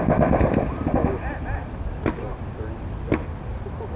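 Paintball markers firing a rapid string of shots, about ten a second, for the first second or so. Single shots follow about two and three seconds in, with distant shouting between them.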